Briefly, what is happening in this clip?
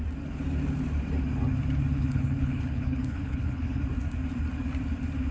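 A low, steady motor rumble.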